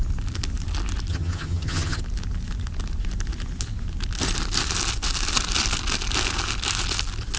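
Clear plastic zip bag crinkling and rustling as it is handled and pulled open, louder and denser for a few seconds past the middle.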